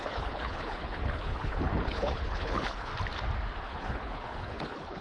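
Rushing water of continuous class one rapids around a canoe, with wind buffeting the microphone in a low rumble.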